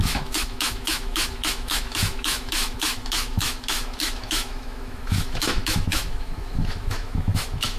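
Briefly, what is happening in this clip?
A hand trigger spray bottle pumped over and over in quick succession, each squeeze a short click and spritz, spraying rust converter onto a rusty steel floor pan.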